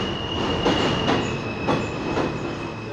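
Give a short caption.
R160A subway train pulling into the station and slowing, its wheels clacking rapidly over the rail joints, with high-pitched wheel and brake squeals coming and going.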